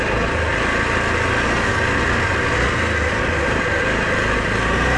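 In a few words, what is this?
ATV engine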